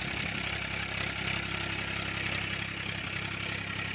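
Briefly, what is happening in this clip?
Powertrac 439 Plus diesel tractor engine running steadily under load while it drives a rotavator tilling crop residue into the soil.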